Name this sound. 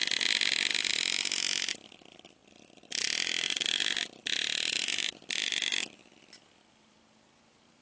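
power tool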